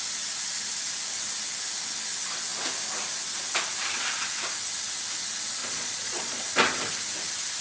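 A few light knocks and clinks of containers being moved about on the shelves of an open refrigerator, the sharpest about six and a half seconds in, over a steady hiss.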